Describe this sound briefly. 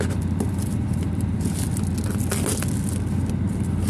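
Clear plastic shrink wrap being snipped with scissors and torn off a cardboard toy box: crinkling and tearing with scattered sharp snips and clicks, the box handled throughout.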